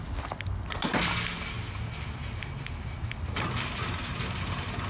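Automatic sliding gate opener (CO-Z) kicking on with two sharp clunks about a second in, then its electric motor running with a steady hum as it drives the chain link gate; the running sound grows louder and brighter about three and a half seconds in.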